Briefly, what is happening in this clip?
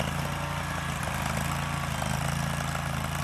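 Engine of a new AGROTK ride-on tracked mini skid steer loader running steadily while the machine is driven and its bucket raised.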